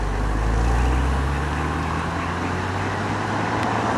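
A motor vehicle's engine running close by, a low hum that rises slowly in pitch and fades out near the end, over a steady background rush.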